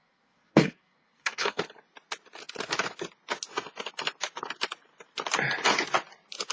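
A cardboard advent calendar door being pried open and the wrapped chocolate inside pulled out: one sharp click about a second in, then a long run of irregular crackling and crinkling of cardboard and wrapper.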